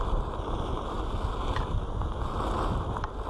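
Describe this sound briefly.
Onewheel XR riding on asphalt.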